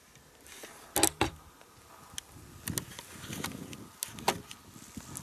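Hand-held camera handling noise: a few sharp knocks and clicks, the loudest about a second in, with rustling of clothing against the microphone as the camera is turned round.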